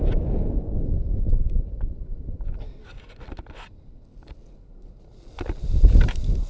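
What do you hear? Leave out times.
Wind rushing over the jumper's body-worn camera microphone during a rope jump's fall and swing.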